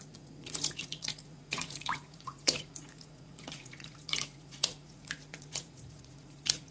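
Hand squeezing and kneading lumps of homemade butter in a plate of water, with faint, irregular splashes and squelches as the buttermilk is washed out of the butter.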